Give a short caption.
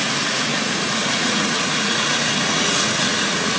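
Air ambulance helicopter running on the ground with its rotors turning: a steady turbine whine over the rotor noise, at an even level throughout.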